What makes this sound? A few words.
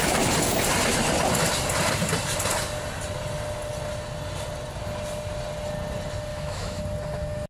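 passing train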